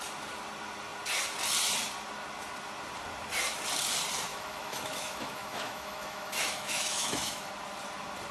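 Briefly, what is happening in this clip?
Mattress compressing and packing machine running with a steady hum, over which come about fifteen short rustling scrapes at uneven intervals, from the plastic-wrapped mattress roll and packing sheet being handled.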